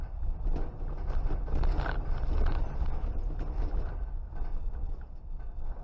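Road and engine noise of a car driving at city speed, heard from inside the cabin through a dashcam: a steady low rumble with a few light knocks and rattles.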